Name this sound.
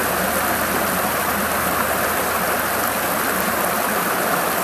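stream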